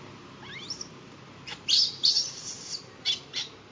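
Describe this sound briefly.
Newborn baby macaque crying in distress: a rapid series of short, high-pitched squeals and screams, some rising and falling chirps and some harsh shrieks, about a dozen in all.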